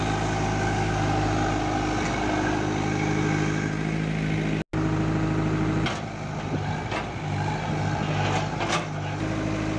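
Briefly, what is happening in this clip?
Tata Hitachi EX70 mini excavator's diesel engine running steadily.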